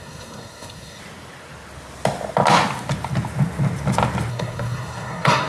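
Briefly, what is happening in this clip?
About a dozen scattered sharp clicks and light knocks on a laptop's plastic bottom case as its screws are put back in, with several of them in quick pairs.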